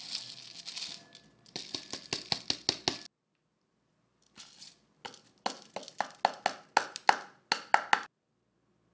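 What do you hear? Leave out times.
Kitchen preparation sounds: two runs of quick small clicks and taps of hard pieces.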